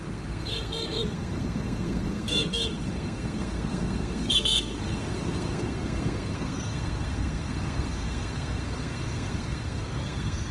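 Vehicle horn honking three short times, roughly two seconds apart, the last one the loudest, over a steady rumble of traffic on a wet street.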